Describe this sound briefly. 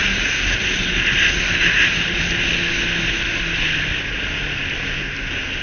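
Snowmobile riding at speed: a steady rush of engine, track and wind noise.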